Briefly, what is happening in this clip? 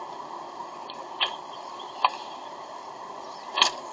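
Northern cardinal pecking at sunflower seeds on a metal feeder tray: three sharp clicks over a steady background hiss.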